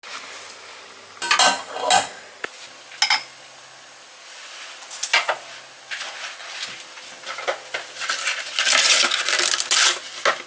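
A few light clinks and knocks of a bowl being handled, then plastic cling film crinkling as it is pulled and stretched over the bowl, loudest about nine and a half seconds in.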